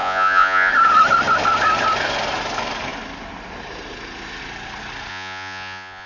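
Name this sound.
go-kart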